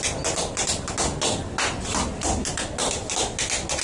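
Tap shoes striking the floor in a tap-dance improvisation: a fast, uneven run of sharp taps, several a second, some landing harder than others.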